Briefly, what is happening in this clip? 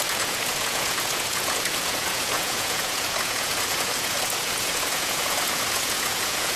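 Steady rain, an even hiss sprinkled with many small drop ticks.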